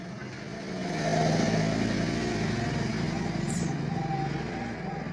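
A motor vehicle passing at a distance: a low engine hum that swells about half a second in, then slowly fades.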